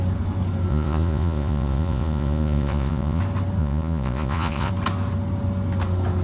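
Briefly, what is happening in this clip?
Komatsu PC200 LC hydraulic excavator's diesel engine running steadily under load, with a whine that bends in pitch now and then as the arm works. A few sharp cracks or knocks come over it.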